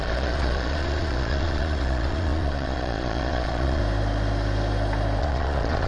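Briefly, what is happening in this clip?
Bobcat skid-steer loader running with an Agromelca VM1 front-mounted olive harvester.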